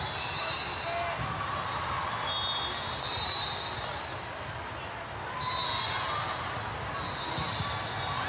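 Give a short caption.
Din of a large indoor volleyball hall: many voices and crowd chatter echoing, with short high squeaks of shoes on the sport court and ball contacts through a rally.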